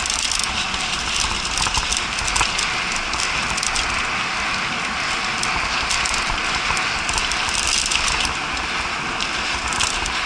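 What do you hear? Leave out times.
Mountain bike riding fast over a dirt forest trail: steady tyre noise and low rumble, with frequent rattles and knocks as it goes over bumps.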